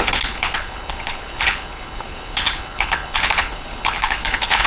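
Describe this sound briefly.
Typing on a computer keyboard.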